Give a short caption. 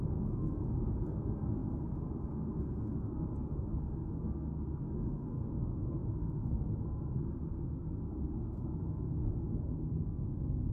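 A car driving steadily: an even, low rumble of road and engine noise.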